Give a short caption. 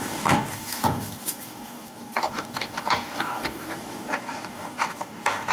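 Irregular small clicks, taps and scrapes of a gloved hand working a metal fuel tank strap onto its stud and starting the nut by hand.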